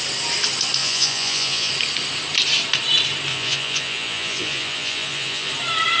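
Hands handling samosa pastry and a wooden stick on a crinkly plastic or foil sheet: scattered light clicks, taps and crinkles.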